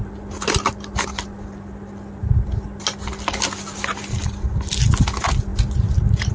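Handling noise from bamboo toothbrushes and paper packing: scattered light clicks and crackles as the wooden handles knock together and the paper and cardboard rustle, a handful of them clustered about halfway through.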